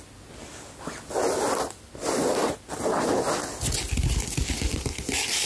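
Close-up ASMR scratching and tapping on plastic LED finger lights: several scratchy strokes of about half a second each, then denser scratching with quick clicks and soft low thumps in the second half, loudest near the end.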